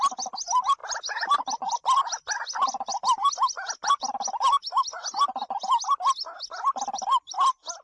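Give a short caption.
White-breasted waterhen chicks calling for their parent.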